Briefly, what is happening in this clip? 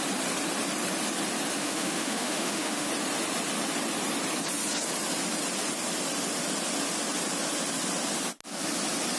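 Sirki waterfall in monsoon flow: a steady, loud rush of falling water.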